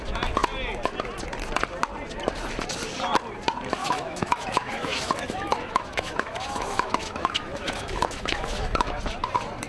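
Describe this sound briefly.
Voices and chatter on an outdoor pickleball court, with scattered sharp pops of paddles striking balls from play on neighbouring courts.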